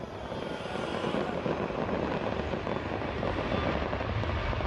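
Aerial fireworks crackling in a dense, continuous rumble, with no single sharp bang.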